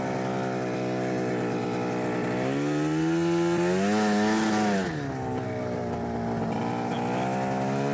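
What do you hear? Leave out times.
Arctic Cat ZR snowmobile's two-stroke engine running steadily under way.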